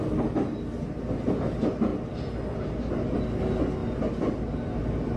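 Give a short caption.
JR East EV-E301 battery-electric train running, heard from inside the car: a steady rumble of the wheels on the rails.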